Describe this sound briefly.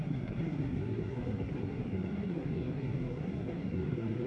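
Boeing 737-800 cabin noise while taxiing: the steady hum and whine of its CFM56-7B turbofan engines at low taxi power, heard through the cabin wall near the wing.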